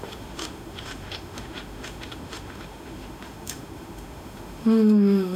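Soft, close-up chewing with small wet mouth clicks as a person eats a bite of a ham and cucumber sandwich on soft milk bread. About four and a half seconds in comes a loud closed-mouth "mmm" hum, falling in pitch over about a second.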